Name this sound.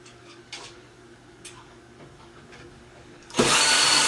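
power drill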